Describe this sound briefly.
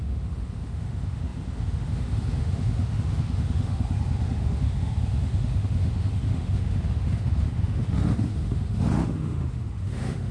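A column of motorcycles, mostly Harley-Davidson V-twin cruisers and baggers, riding off one after another.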